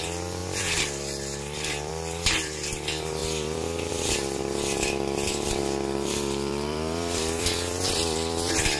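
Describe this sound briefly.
Backpack brush cutter engine running under load, its revs rising and falling as the blade swings through ferns and undergrowth, with ticks and clatter of plant stems hitting the blade.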